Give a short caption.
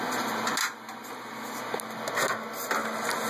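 Hands and camera handling a computer case: scattered sharp clicks and knocks.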